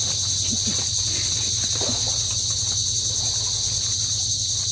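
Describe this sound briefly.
A steady, high-pitched insect chorus drones without a break.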